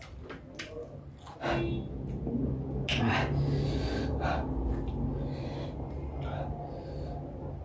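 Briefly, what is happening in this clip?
Close-miked eating sounds: mouth clicks and smacks from chewing, and a blackened banana's skin being bitten and peeled.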